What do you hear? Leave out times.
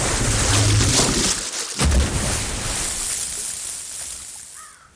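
A huge water splash, as if something heavy plunges into the lake.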